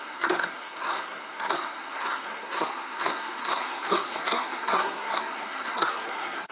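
Tailor's shears snipping through cotton fabric in a steady series of cuts, about two a second, stopping near the end.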